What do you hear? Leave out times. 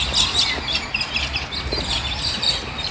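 Many small birds chirping in quick, high, repeated calls from the trees.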